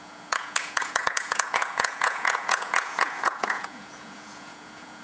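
Audience applauding in a short burst of scattered claps for about three seconds, starting about half a second in, with voices calling out over it.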